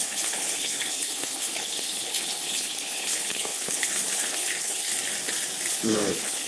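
Seasoned chicken pieces sizzling on a hot ridged griddle pan, a steady frying hiss with a few sharp ticks.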